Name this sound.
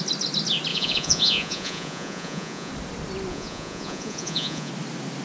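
footsteps, bird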